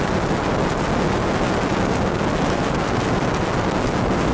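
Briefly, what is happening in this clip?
Light aircraft in flight: steady engine and propeller drone under loud, constant wind rush on the microphone.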